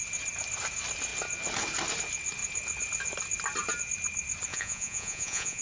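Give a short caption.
Crickets and other night insects chirring steadily, a high pulsing trill with a lower one beneath it. A few sharp clicks and knocks of camping gear being handled cut through.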